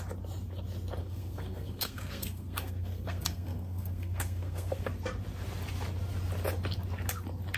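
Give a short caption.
Close-miked eating of curry and rice by hand.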